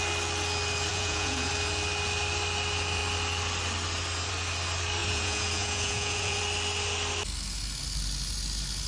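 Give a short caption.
Electric machine polisher running steadily with its pad on a motorcycle helmet's shell, a constant motor hum under a dense whirring hiss.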